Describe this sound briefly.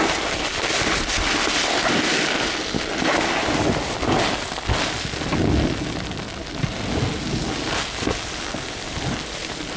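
Sponge soaked with laundry detergent being squeezed and kneaded in a basin of soapy water: wet squelching, sloshing and the crackle of foam.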